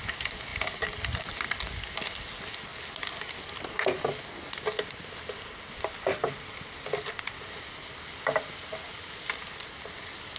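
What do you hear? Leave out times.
Bacon frying in a pan over a small wood-fired stove: a faint steady sizzle with frequent sharp pops and crackles.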